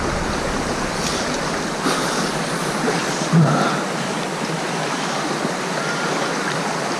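Shallow stream water flowing steadily over a gravel bed, an even rush of water, with one brief low sound a little before halfway.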